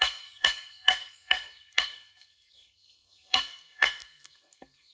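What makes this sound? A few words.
machete chopping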